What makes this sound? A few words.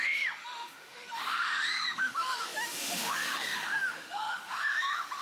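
roller coaster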